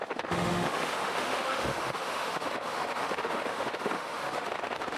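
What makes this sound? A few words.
wind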